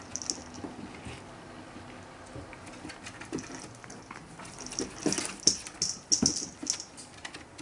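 Paws and claws of a chihuahua puppy and a kitten pattering and clicking on a wooden floor as they run, in quick irregular taps that are busiest about four and a half to six and a half seconds in.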